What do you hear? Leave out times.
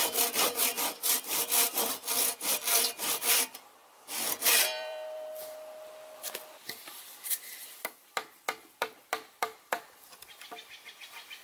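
Hand saw cutting through a red alder log in quick, dense strokes.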